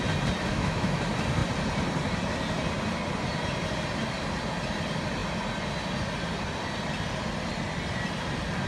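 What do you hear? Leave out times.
A mixed freight train's cars (covered hoppers, boxcars and tank cars) rolling past at speed: a steady rumble of wheels on rail.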